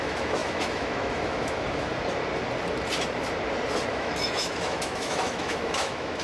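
Steady rumbling machinery noise inside a rail maintenance depot, with scattered short metallic clicks and taps from work on an open equipment cabinet.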